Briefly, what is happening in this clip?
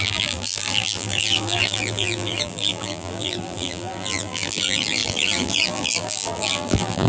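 Caged budgerigars chattering and squawking: many short, sharp, high calls in quick runs, with brief lulls between them.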